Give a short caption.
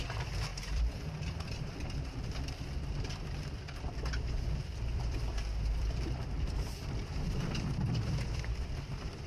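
Jeep engine rumbling low, heard from inside the cabin as it crawls through mud, swelling a few times under load. A steady hiss of rain on the body and windshield runs over it.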